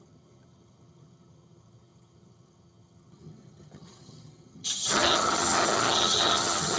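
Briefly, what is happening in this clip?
Low steady hum.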